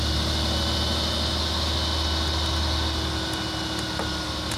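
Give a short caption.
Volvo Olympian double-decker bus with a Volvo D10A-245 straight-six diesel and ZF 5HP590 automatic gearbox.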